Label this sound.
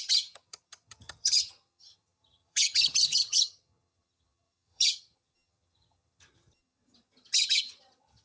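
lovebird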